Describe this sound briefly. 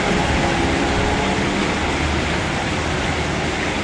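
Heavy rain pouring onto a flooded street, a steady hiss of water.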